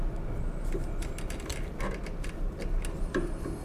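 Scattered light clicks and taps of metal-backed brake pads shifting in a motorcycle rear brake caliper as they are handled and pushed up against the pistons.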